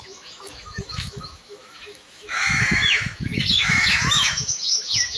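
Several birds chirping and calling, with quick sweeping notes, busiest about two and a half to four and a half seconds in, over a low rumbling thump.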